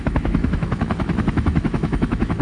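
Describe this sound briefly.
Helicopter rotor running, its blades beating in a fast, even chop that holds steady throughout.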